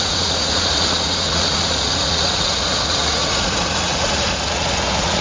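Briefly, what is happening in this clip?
Vintage farm tractors driving slowly past one after another, engines running steadily at low speed.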